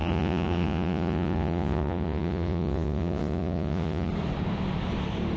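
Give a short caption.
Go-kart running at race pace, a loud continuous drone that rises and falls a little in pitch through the corners.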